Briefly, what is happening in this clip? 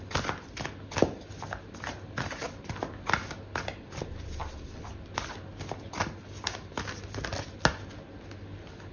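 Oracle card deck being shuffled by hand.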